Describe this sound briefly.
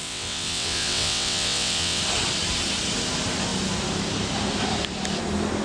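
A container train hauled by a WAG-12 electric locomotive running past: a loud, steady hiss over the low rumble of the wagons.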